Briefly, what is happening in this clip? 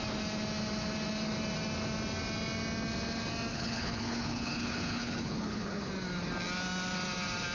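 Racing kart engine heard from on board under hard acceleration.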